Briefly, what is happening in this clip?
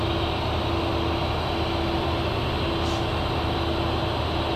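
Steady flight-deck noise of a Learjet 60XR business jet in flight: airflow rush and engine hum, with a faint constant tone under it.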